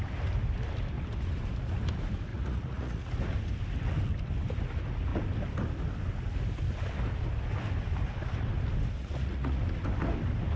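Heavy wind buffeting on the microphone of a Musto Skiff sailing dinghy going at about 8 to 9 mph, over water rushing and splashing along the hull. The rumble is steady, with brief splashes breaking through now and then.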